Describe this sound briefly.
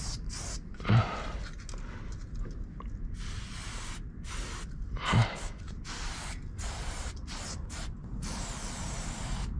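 Aerosol spray paint can hissing in many short bursts as graffiti letters are outlined in black. A few sharp knocks stand out above the hiss.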